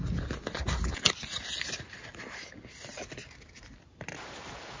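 A small cardboard box of paper stickers being opened by hand, with faint crinkling, scraping and light clicks of paper and card, busiest in the first three seconds and quieter after.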